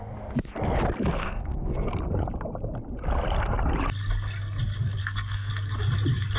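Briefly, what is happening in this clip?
Underwater pool sound picked up by an action camera: muffled bubbling and splashing as a swimmer plunges in.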